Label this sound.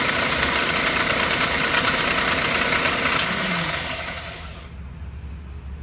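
belt sander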